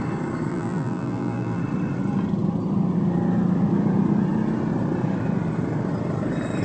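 Steady road-traffic and vehicle engine noise on a busy street, louder near the end.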